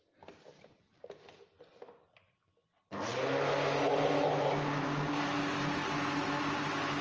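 A few light clicks and knocks as the lid of an electric blender jug is fitted and pressed down, then about three seconds in the blender motor switches on abruptly and runs steadily. It is churning cream and water, which have already turned foamy, to separate out butter.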